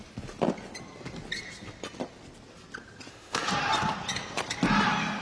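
Badminton doubles rally: shuttlecock struck back and forth with sharp racket hits, amid shoe squeaks on the court. A little over halfway through, crowd noise swells up suddenly in the arena.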